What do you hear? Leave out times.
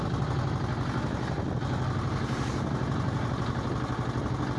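Small fishing boat's engine running steadily at one speed while the boat is under way.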